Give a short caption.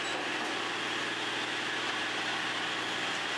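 KMC mechanical chop saw running.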